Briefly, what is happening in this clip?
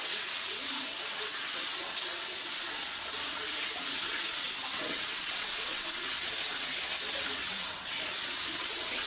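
Water spraying steadily from the handheld shower head of a salon hair-washing basin as a client's hair is rinsed, a continuous hiss of running water.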